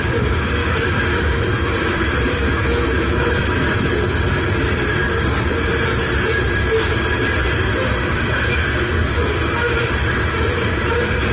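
Norfolk Southern freight train of open-top coal hopper cars rolling past at steady speed: a continuous rumble and rattle of steel wheels on the rails.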